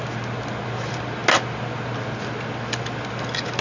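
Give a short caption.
Trading cards and a foil card pack being handled.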